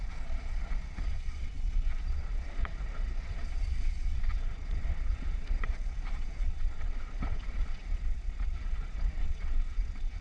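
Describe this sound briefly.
Bicycle rolling over wet, cracked asphalt, heard through wind rumble on the helmet-mounted camera's microphone.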